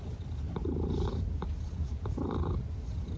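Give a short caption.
Domestic cat purring steadily.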